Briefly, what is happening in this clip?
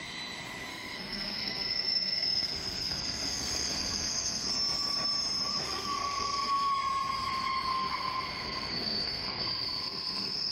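Container wagons of a freight train rolling past, their wheels squealing in several high, wavering tones that shift in pitch over the steady rumble of the wheels on the rails.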